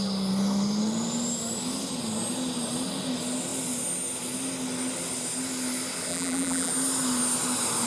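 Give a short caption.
New Holland pulling tractor's turbocharged diesel engine running flat out under load as it pulls the sled.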